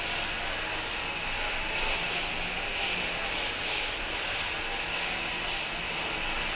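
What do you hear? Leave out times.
Steady background hiss with faint, irregular light taps of a paintbrush dabbing acrylic paint onto paper in short, light strokes.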